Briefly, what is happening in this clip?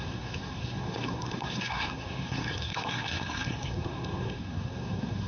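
Water trickling and dripping, with small splashes, as a wet hook-chain fishing line is hauled hand over hand out of a beel into a wooden boat.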